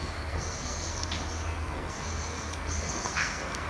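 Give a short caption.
Kittens eating wet cat food from a plastic tub, with a few soft clicks, under steady high-pitched chirping from the surroundings.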